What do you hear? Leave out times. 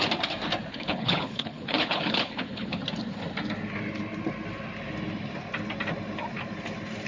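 JCB 3DX backhoe loader's diesel engine running steadily under load, with frequent sharp cracks and rattles as it pulls and breaks down a clump of thorny bamboo.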